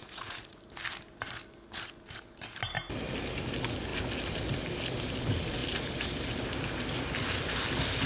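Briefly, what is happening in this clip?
Kitchen work.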